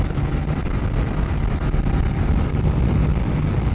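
TVS Apache RTR 160's single-cylinder engine running flat out near the bike's top speed, at about 115–120 km/h, with wind rushing over the microphone.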